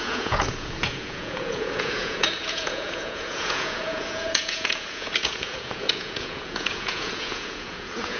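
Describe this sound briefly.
Ice hockey skates scraping and carving on the ice.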